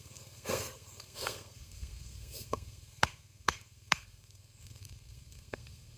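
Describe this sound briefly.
Small claw hammer striking a block of rock, chipping pieces off: a few scattered blows.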